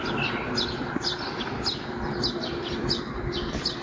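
Small birds chirping, repeated short notes that fall in pitch, over a low steady hum and an outdoor rumble.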